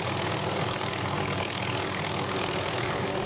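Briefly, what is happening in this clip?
An engine running steadily, a constant drone that does not rise or fall.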